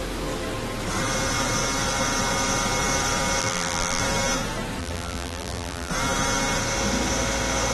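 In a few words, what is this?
electric motor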